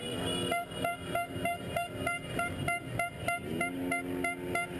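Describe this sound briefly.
Many vehicle horns honking without a break in a street motorcade, over the rumble of engines.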